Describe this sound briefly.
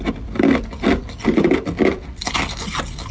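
Hard clear ice being bitten and chewed close to the microphone.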